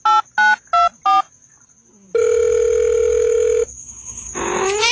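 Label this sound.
phone dial tones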